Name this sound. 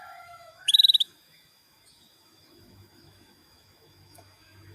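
canary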